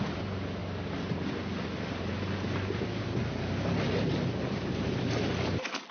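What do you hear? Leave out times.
Can-Am side-by-side's engine running steadily as it rolls over a gravel and rock canyon bed, with wind buffeting the microphone.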